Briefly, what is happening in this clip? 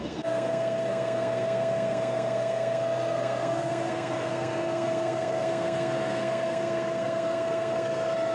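A heavy engine running at a steady speed.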